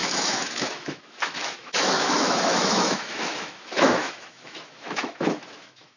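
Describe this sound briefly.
Old ceiling lining being torn down by hand.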